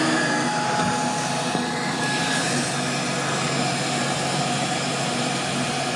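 MakerBot 3D printer running mid-print: the extruder's cooling fan gives a steady rush while the stepper motors, driven by newly fitted BotStep driver chips, hum in steady tones that shift in pitch a couple of times as the print head moves.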